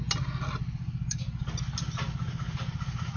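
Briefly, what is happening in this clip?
A small engine running steadily with a low, fast throb. Over it come a few light clicks and scrapes as jute cord is handled and cut with a blade.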